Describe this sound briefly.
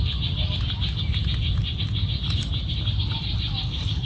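Forest ambience: a steady high-pitched insect drone over a low rumble, with scattered faint clicks and taps.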